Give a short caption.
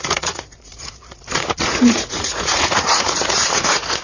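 Loud crinkling and rustling handling noise close to the microphone.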